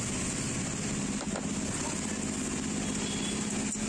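An engine running steadily at idle, a low, even drone. Two light clicks sound over it, about one and a half seconds in and near the end.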